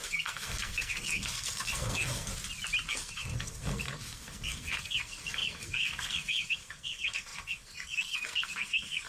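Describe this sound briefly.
A brood of ten-day-old broiler chicks peeping continuously, many short high chirps overlapping.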